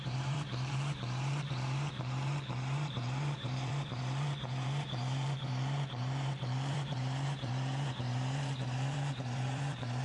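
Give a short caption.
Ford TW-25 tractor's turbocharged six-cylinder diesel running hard under full load as it pulls a heavy sledge, a loud, steady drone.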